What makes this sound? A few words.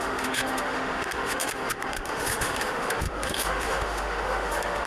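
background noise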